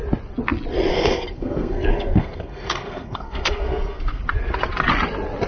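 Hiker's footsteps on a rocky mountain trail: irregular knocks and clicks of boots on rock, with a brief scrape about a second in.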